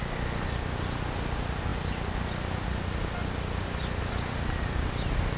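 Wind buffeting the microphone as a steady low rumble, with a few faint, short, high bird chirps scattered through it.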